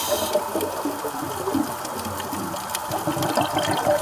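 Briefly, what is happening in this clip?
Scuba diver's regulator breathing underwater.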